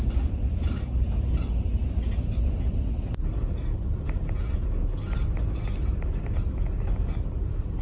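Steady low rumble of a ferry under way, heard from inside the ship, with faint short high squeaks scattered through it.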